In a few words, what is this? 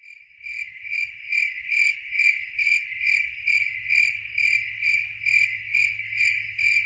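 cricket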